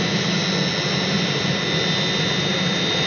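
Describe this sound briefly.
Hitachi Class 810 Aurora bi-mode train running slowly past: a steady low drone with a thin, high, even whine over it.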